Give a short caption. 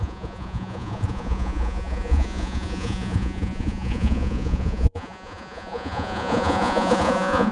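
A string of sports car engines heard in short cuts as the cars drive past on a road, revving and accelerating.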